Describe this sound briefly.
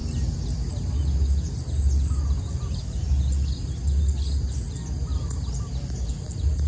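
Open-air rural ambience with wind buffeting the microphone in uneven gusts.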